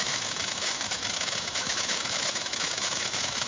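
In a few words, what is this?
firework fountain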